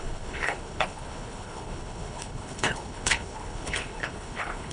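Light, irregular clicks and taps of small objects being handled by hand over a bowl of paint, about one or two a second.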